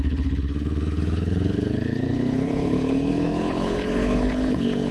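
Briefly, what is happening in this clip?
Kawasaki Ninja 400's parallel-twin engine under way.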